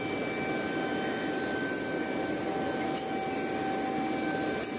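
A motor running with a steady whine, several fixed tones over a rushing noise.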